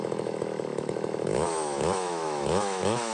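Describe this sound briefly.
Old McCulloch 550 two-stroke chainsaw running without cutting.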